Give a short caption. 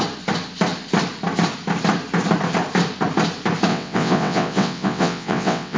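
Danza azteca drumming: a large upright huehuetl drum beaten in a fast, even beat, with the shaking rattle of the dancers' ankle rattles and stamping feet.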